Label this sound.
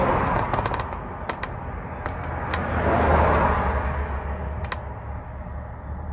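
car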